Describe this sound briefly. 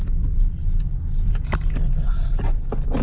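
Steady low rumble of a Hyundai car running, heard from inside the cabin.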